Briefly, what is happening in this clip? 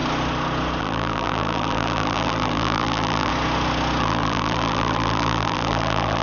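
John Deere 1032 snowblower, fitted with a 16 hp engine, running steadily under load while throwing snow out of its chute, with the rush of snow through the machine.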